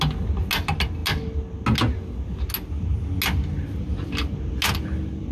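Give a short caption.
Hand tools clinking: a socket, extension and long breaker bar being fitted and handled on the cylinder-head bolts of a Detroit Diesel 8V71, with sharp metal clicks and clacks.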